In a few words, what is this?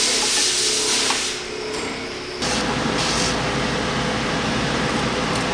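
grinding wheel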